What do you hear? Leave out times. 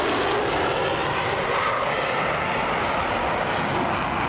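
An F-35 Lightning II's Pratt & Whitney F135 jet engine making a loud, steady roar as the fighter passes in afterburner. A whining tone dips and rises in pitch through the noise as it goes by.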